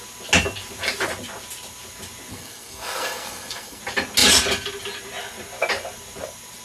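Bench-press setup: knocks and rustles as a person settles onto a padded weight bench, then a sharp metal clank about four seconds in as the 85-pound barbell is lifted off its rack, followed by a few lighter knocks.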